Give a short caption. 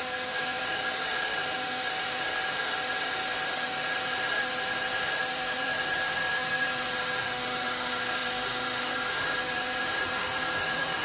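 Onboard sound of an FPV forward-swept-wing model plane's motor and propeller.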